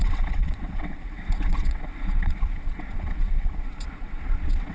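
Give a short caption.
Downhill mountain bike riding over a rough dirt trail, heard from a helmet camera: steady wind buffeting on the microphone and tyre rumble, with irregular knocks and clatter from the bike.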